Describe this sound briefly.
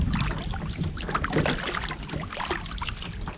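Kayak paddle strokes dipping and splashing in calm lake water, with drips running off the blade, in an irregular rhythm.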